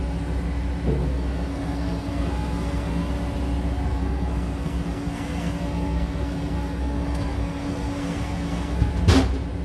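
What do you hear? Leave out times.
SANY SY80U mini excavator's diesel engine running steadily under hydraulic working, with a constant low hum and a steady tone.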